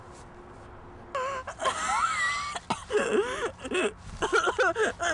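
A young woman wailing and sobbing loudly, her cries sliding up and down in pitch. It starts about a second in, after a low steady background hiss.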